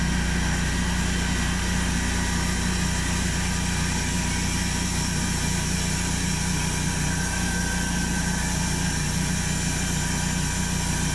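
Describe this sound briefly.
Large band sawmill running steadily.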